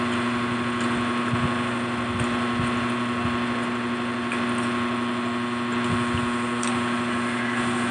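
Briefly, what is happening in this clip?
Steady electrical hum, a constant low drone, with a few faint short clicks scattered through it.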